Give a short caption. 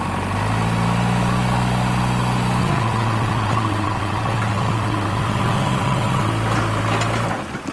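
A JCB 3DX backhoe loader's diesel engine running under load, with its revs rising and falling as it works.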